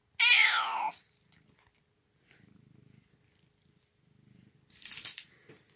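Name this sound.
cat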